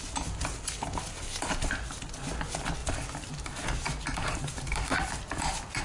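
Steel C-clamp being tightened by hand against a wood block on a scooter tire, to push the tire bead off the rim's bead seat: light irregular metal clicks and rattles from the spinning threaded screw and its sliding T-handle, busier near the end.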